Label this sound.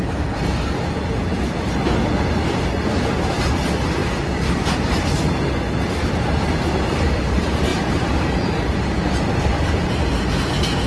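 freight train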